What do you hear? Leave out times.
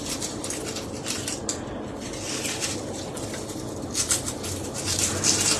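A small kitchen knife clicking and tapping irregularly on a wooden cutting board as shallots are peeled and cut, over a faint steady hum.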